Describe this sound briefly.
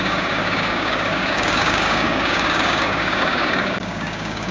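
Diesel engines of a JCB 3DX backhoe loader and Massey Ferguson tractors running steadily while the backhoe digs and loads soil.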